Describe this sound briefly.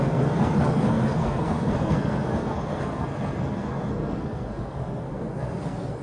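Train running on the track, a heavy low rumble that swells and fades.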